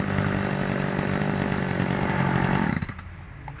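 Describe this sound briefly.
Tanaka 30cc two-stroke brush-cutter engine started.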